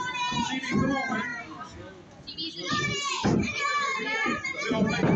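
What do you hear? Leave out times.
Children's voices talking and calling out, high-pitched.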